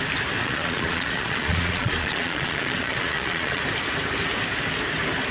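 Steady rush of running water, with a couple of low thumps about one and a half seconds in.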